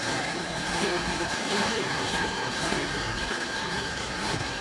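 RC model boat engines running on the lake during mill time, the period when the boats are started and circle before the race start. A steady high whine, with some revs rising and falling.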